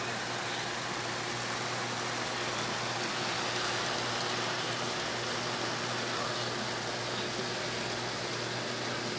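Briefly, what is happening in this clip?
Chicken and broccoli sizzling and simmering in a frying pan: a steady hiss over a low, even hum.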